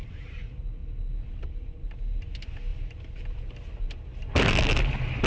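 Dashcam audio from inside a moving car: a steady low rumble of engine and road noise with small knocks. About four and a half seconds in, a sudden loud harsh noise lasts about half a second, and a shorter one follows a second later.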